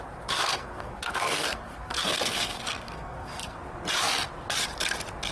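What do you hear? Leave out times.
Crumbly lead fragments from a broken-up lead-acid battery being scraped off a rubber mat with a small metal scoop and tipped into a metal bowl: a long run of short, irregular gritty scraping and rattling strokes with brief pauses between.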